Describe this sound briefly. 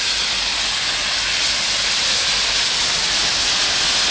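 Steam locomotive 35028 Clan Line blowing off steam.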